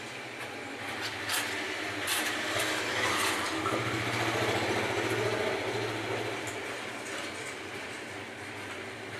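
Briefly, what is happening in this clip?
Long aluminium window-frame sections being handled and moved.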